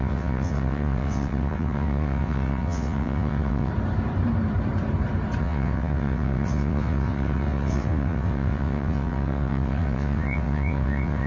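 A boat engine running at a steady hum, over an even wash of noise. A few faint, short high chirps come near the end.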